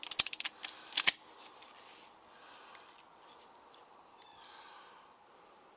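A quick run of sharp mechanical clicks, then one louder click, as a break-barrel air rifle is handled and readied. After that, faint steady insect chirping while the rifle is held aimed.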